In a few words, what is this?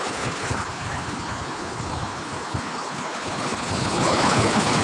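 ocean waves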